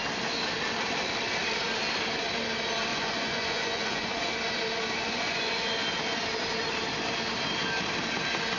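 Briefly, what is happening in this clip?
A long train of steel coal hopper cars rolling past close by: a steady, unbroken clatter of wheels over the rail joints.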